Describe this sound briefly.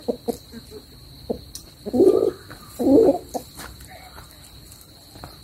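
Chicken clucking: a quick run of short clucks.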